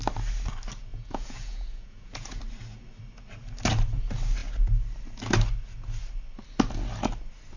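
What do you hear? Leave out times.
A taped cardboard case being opened by hand: the packing tape is torn and the flaps are pulled apart, with many short scrapes and knocks of cardboard as the boxes inside are handled.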